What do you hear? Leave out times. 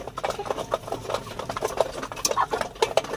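A flock of Lohmann Brown and black laying hens clucking while feeding on millet from a tin feeder bucket, with a constant patter of quick pecking clicks.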